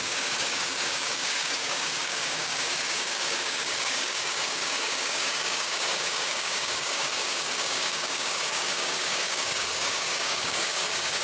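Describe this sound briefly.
Water pouring from a swimming pool's cascade feature and splashing into the pool: a steady rush of falling water.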